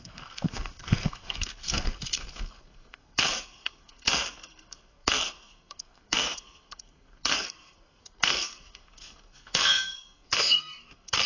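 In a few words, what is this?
pistol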